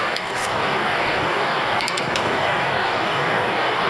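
Short runs of sharp metallic clicks from a torque wrench set at 40 pounds, tightening the outboard gear case bolts: one click about half a second in, then a quick run of three or four around two seconds in. A steady background hiss runs underneath.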